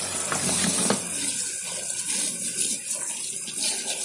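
Tap water running steadily into a stainless steel sink while dishes are washed, splashing over a plastic bowl and a wooden spatula being rinsed. A couple of light knocks come about a second in.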